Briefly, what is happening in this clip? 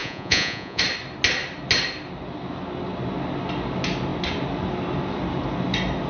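Hand hammer striking a punch held on red-hot flat bar stock on a steel anvil.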